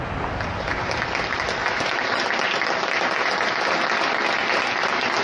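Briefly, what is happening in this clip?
A steady low background noise.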